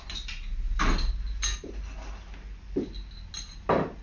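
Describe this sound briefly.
Glass beer bottles clinking and knocking against each other as they are handled for bottling: a handful of separate short clinks, some with a brief high ring.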